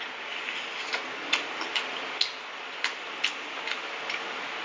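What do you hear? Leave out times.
Close-miked chewing of fried pungko-pungko street food.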